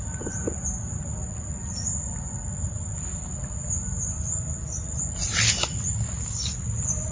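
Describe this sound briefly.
Young macaque eating a ripe mango: faint wet smacking and small clicks of its mouth on the soft flesh, over a steady high insect drone.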